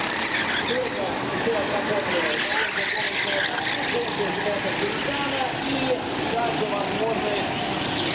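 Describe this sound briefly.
Several kart engines running at once on the track, their revs rising and falling and overlapping as the karts lap the circuit.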